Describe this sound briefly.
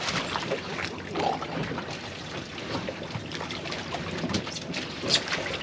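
Steady wind on the microphone and water lapping against a boat's hull at sea, with a few faint knocks.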